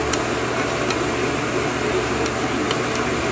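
Light metallic clicks of a lock pick working the pin tumblers of a 6-pin Corbin lock cylinder under light tension: several faint scattered ticks and one sharper click near the end, over a steady background hum.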